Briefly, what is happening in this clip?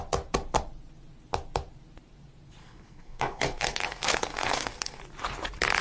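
A hard painted shell cracked and crunched apart by hand over a crumbly filling.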